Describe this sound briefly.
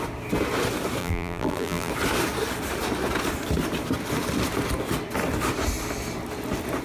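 Molded paper-pulp insert being worked down into a soft fabric bag: rustling and scraping of pulp against fabric.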